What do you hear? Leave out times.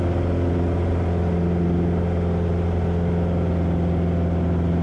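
1968 Cessna 150J's four-cylinder Continental O-200 engine and two-blade propeller running steadily in flight: a constant, loud, low drone.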